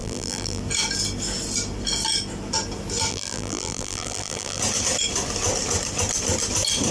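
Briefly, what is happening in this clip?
A utensil clicking and scraping against a glass bowl as crêpe batter is stirred by hand.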